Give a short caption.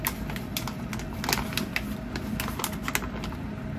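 Curry roux flakes being shaken out of a foil pouch into a pot of water and vegetables: scattered light, irregular ticks and crinkles from the pouch and falling flakes, over a steady low hum.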